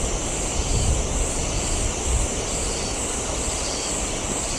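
Wind rumbling on the microphone under a high drone of forest insects that swells and fades about twice a second.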